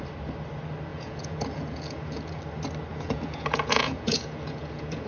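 Small plastic clicks and clatter of Lego vehicles being handled and set down on a hard countertop, with a cluster of louder clicks about three and a half seconds in.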